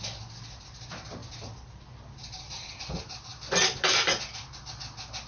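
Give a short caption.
Pet rat bruxing: a faint, fast chatter of teeth grinding that goes with her boggling, the sign of a content, relaxed rat.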